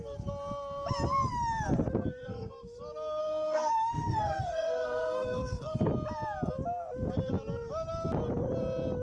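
A dog howling in long, wavering notes along with a man chanting the call to prayer (adhan); the two voices often sound at the same time.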